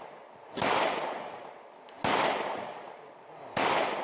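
Three shots from a 5.56 AR-15 rifle fired in slow semi-automatic succession, about a second and a half apart, each bang trailing off in a short echo.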